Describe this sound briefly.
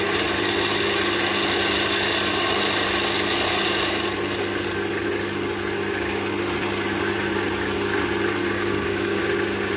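Wood lathe motor humming steadily while a spindle gouge cuts the spinning oak handle blank.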